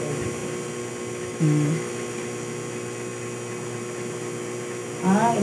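Wireless rotary tattoo pen machine running with a steady hum as the needle works the skin.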